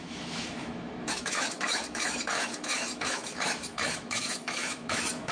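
Wire brush scrubbing a fresh aluminium MIG weld bead to clean it, in quick back-and-forth scratching strokes, about four or five a second, starting about a second in.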